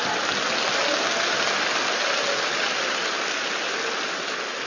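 Studio audience applauding, a dense steady clapping that slowly fades toward the end.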